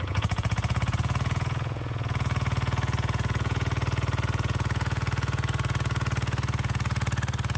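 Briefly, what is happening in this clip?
Single-cylinder diesel engine of a two-wheel walking tractor chugging with a fast, even knock as it hauls a trailer loaded with soil.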